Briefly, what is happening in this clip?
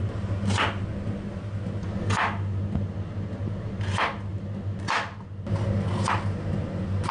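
A kitchen knife chopping through green plantains onto a plastic cutting board.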